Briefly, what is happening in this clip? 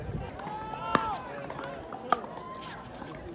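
Pickleball rally.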